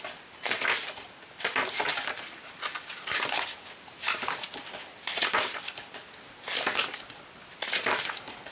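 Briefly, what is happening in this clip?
Thick pages of a large photo book being turned one by one by hand.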